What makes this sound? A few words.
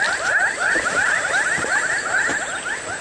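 animal chorus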